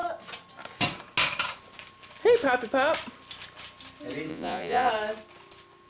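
Voices talking, with no clear words, in two short spells. A few sharp rustles or clicks come about a second in.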